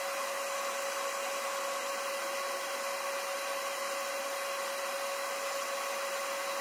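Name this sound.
motor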